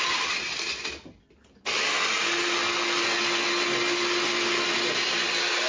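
Small personal blender running with its cup pressed down: one short burst of about a second and a half, a brief stop, then a longer steady run of about five seconds with a faint rising whine near the end.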